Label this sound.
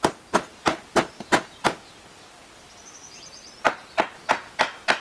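hammer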